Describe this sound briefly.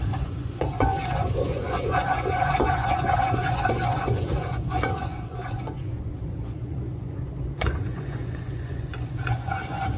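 Butter and flour sizzling in a hot pot while a wooden spoon stirs them into a roux, scraping across the pot bottom.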